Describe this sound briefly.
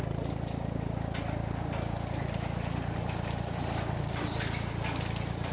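1958 Massey Ferguson 35 tractor's engine running steadily with its bush hog (rotary cutter) spinning.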